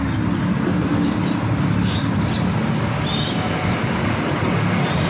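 Steady, loud background noise like passing road traffic, with a few short, high bird chirps scattered through it.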